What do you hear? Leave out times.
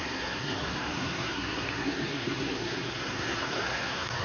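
Toyota RAV4's 2.4-litre four-cylinder (2AZ-FE) engine idling steadily, heard from inside the cabin.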